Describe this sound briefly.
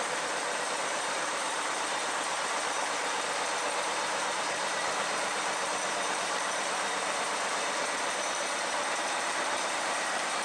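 HS100 high-speed, bearing-type wire nail making machine running: a rapid, even mechanical clatter from its strokes, with a steady high whine over it.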